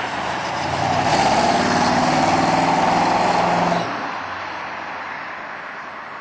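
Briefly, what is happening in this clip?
A C3 Corvette's V8 engine as the car drives past on the street.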